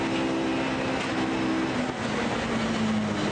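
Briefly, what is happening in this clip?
Alfa Romeo racing car's engine running hard under load.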